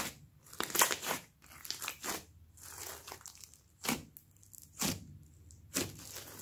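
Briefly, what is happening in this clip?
Hands kneading, squeezing and folding a large mass of slime mixed with foam beads.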